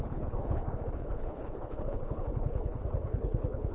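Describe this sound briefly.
Suzuki V-Strom motorcycle engine running at low revs as the bike picks its way over a rough, stony road.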